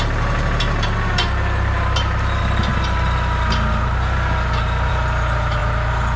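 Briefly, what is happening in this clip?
Kubota compact tractor's diesel engine running under load, its engine speed rising and falling as it works.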